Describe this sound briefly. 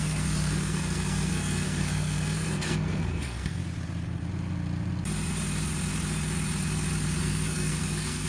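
Wood-Mizer LT15 band sawmill's gas engine running slowly.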